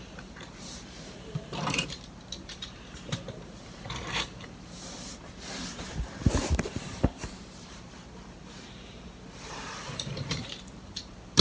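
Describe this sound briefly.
Plastic parts of a G1 Optimus Prime reissue toy being handled on a wooden table, clicking, tapping and rattling in irregular bursts with short rustles between.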